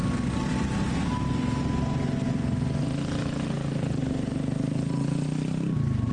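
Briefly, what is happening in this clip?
Engines of many small motorcycles and scooters running together as a dense stream of them rides slowly past, a steady mingled drone.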